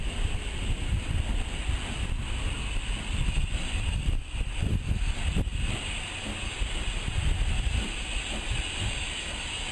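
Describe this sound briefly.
Steam locomotive and its train passing at a distance with a steady rumble, mixed with gusty wind buffeting on the microphone.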